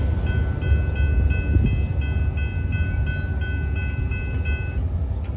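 Rebuilt Union Pacific C44ACM diesel locomotives on a test run, with a deep, steady rumble. Over it a bell rings in quick, even strokes, about three a second, and stops about four and a half seconds in.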